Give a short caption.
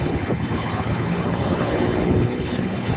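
Motorcycle ridden through city traffic: engine running under heavy wind rush on the phone microphone.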